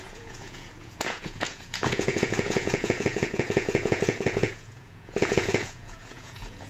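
Dry oats shaken out of a package into a bowl on a kitchen scale: a fast, even rattle lasting about two and a half seconds, then a second short burst, as the amount is topped up towards 50 grams.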